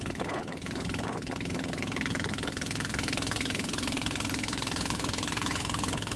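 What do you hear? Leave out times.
Engine of a wooden boat running steadily under way, a low rough chugging with wind and water rushing past.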